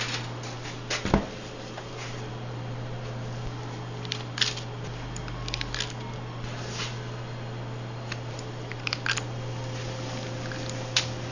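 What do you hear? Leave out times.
Food-prep handling noise.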